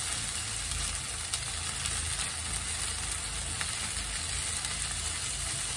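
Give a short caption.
Shrimp sizzling steadily as they fry in oil in a nonstick frying pan, with a low steady rumble underneath.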